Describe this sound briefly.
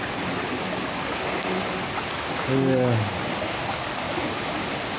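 Steady rush of a shallow river flowing over a riffle and around fallen logs.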